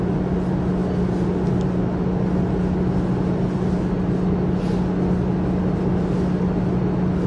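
Steady low hum of running machinery, with one constant droning tone and no change in level.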